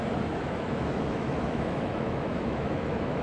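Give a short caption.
Jet engine noise at an airport: an Airbus A330-300's Rolls-Royce Trent 700 turbofans running steadily at taxi power, a constant noise with a low steady hum underneath.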